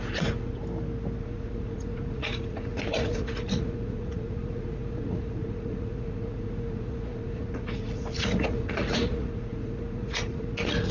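Tarot cards handled on a tabletop: scattered soft clicks and slides as cards are lifted off the decks and laid down, in several short groups, over a faint steady hum.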